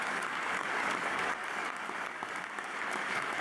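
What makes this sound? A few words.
applause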